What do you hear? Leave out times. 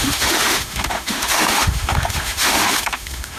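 Irregular splashing and sloshing in shallow muddy water, many small splashes in quick succession.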